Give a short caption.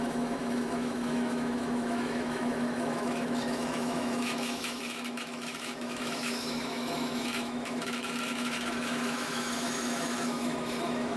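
Bandsaw running with a steady motor hum while its blade cuts through material, giving a hissing cutting noise that swells and fades in stretches.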